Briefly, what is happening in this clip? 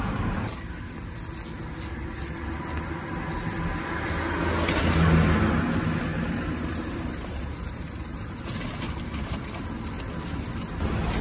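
Takoyaki batter sizzling in the cups of a hot cast-iron takoyaki grill, a steady crackling hiss over a low rumble.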